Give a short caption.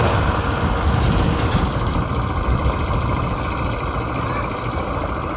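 Motorcycle engine running as it is ridden, its steady note coming and going in stretches over wind and road noise.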